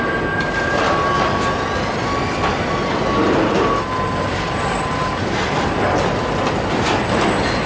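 Car body-shop ambience of KUKA industrial robots working on a car body: a steady machine hum with a couple of steady whining tones, broken several times by short sharp noises.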